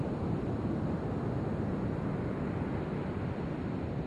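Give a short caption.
Ocean surf washing onto a sandy beach, a steady rushing with wind buffeting the microphone.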